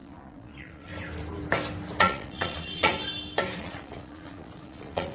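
Wooden spatula stirring thick sauce in a nonstick pan, with irregular scrapes and knocks against the pan as cornstarch slurry thickens the sauce.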